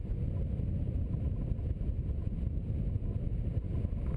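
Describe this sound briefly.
Wind rushing over the microphone of a camera mounted on a hang glider in flight: a steady low rumble of airflow that does not let up.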